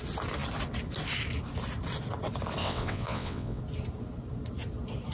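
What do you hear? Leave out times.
Paper sticker sheets being handled and slid about on a tabletop.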